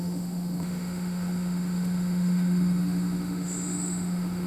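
A steady low hum with a few fainter higher tones, swelling slightly in the middle, and a brief faint high whistle near the end.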